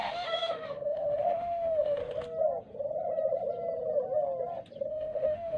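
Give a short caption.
A flock of Barbary doves (ringneck doves) cooing continuously, many birds' rolling coos overlapping.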